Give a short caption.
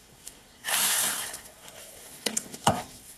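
Milwaukee 12-volt cordless ratchet running in three spells, spinning out bolts.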